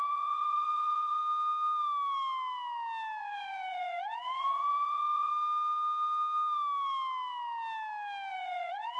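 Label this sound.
siren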